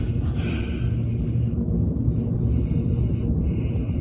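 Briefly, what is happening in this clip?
Soft breathing and phone-handling noise close to the microphone inside a car cabin, over a low steady rumble.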